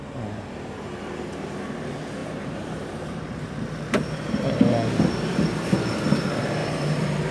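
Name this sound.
plastic clip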